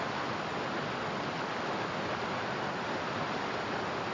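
Steady rush of a nearby river: fast water running over rocks, an even, unbroken noise.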